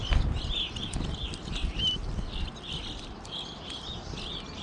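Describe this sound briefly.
Small songbirds chirping over and over in short, high notes. Now and then there are low thumps and rumbles.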